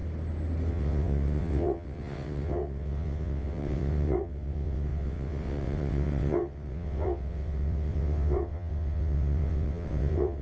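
Fishing boat's engine droning steadily under way, with water rushing and spraying along the hull and a few knocks about two seconds apart as it meets the waves. Short, squeaky rising-and-falling sounds come every second or two.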